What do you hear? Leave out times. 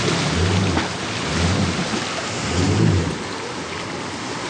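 Strong wind rushing across the microphone, with choppy lake water splashing against the boat ramp.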